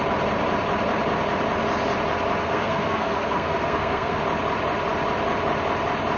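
An engine running steadily, an even drone that holds the same level throughout.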